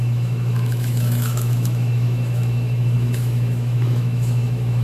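A person biting into and chewing a crispy breaded fried green tomato slice, with a few faint crunches, mostly in the first two seconds. A steady low hum runs underneath and is the loudest sound.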